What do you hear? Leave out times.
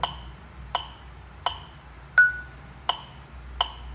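Metronome ticking at about 84 beats a minute, with a higher ping on every fourth beat marking the downbeat.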